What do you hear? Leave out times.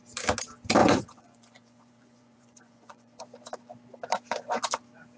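Cardboard trading-card boxes being handled and opened by hand.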